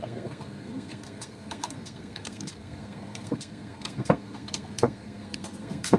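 Hand ratchet clicking and metal tools clinking while the camshaft bearing-cap bolts are undone on a Toyota 7M-GE cylinder head. Irregular short clicks, with a few sharper clacks in the second half.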